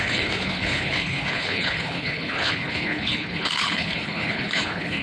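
Bites into a crisp fried kerupuk cracker, crunching as it breaks. The loudest crunch comes a little before four seconds in, and a smaller one follows about a second later.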